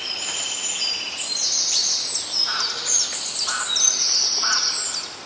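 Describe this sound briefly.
Several birds chirping and calling, with quick repeated notes and a few short held whistles.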